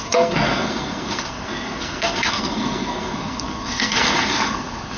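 Plastic plug-in uplighter being handled: a few light clicks and taps near the start and about two and a half seconds in, then faint rubbing about four seconds in.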